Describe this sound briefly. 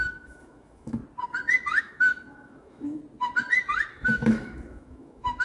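A short whistled phrase of a few quick notes.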